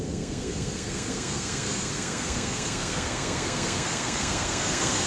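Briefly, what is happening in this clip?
Whitewater rapids at high flow, a continuous loud roar of rushing, crashing water close around a kayak and its camera microphone.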